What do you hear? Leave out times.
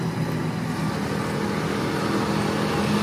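A motorbike passing.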